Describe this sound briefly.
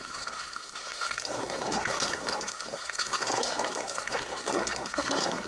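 Downhill mountain bike rolling fast over a rocky dirt trail, heard from a helmet camera: an even rushing of tyres and air that rises and falls with speed, with scattered sharp clicks and rattles from the bike over stones and roots.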